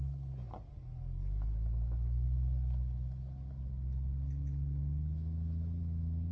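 Land Rover Defender 110's engine pulling under load as it crawls up a rocky dirt climb, the revs dipping about half a second in and then rising gradually, loudest near the end. A short knock sounds about half a second in.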